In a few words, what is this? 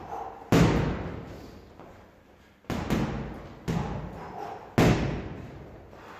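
heavy bag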